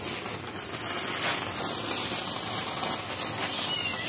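Handheld sparkler burning with a steady fizzing hiss.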